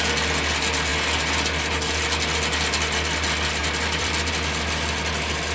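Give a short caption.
John Deere 4020 tractor engine idling steadily, powering a hydraulic post driver.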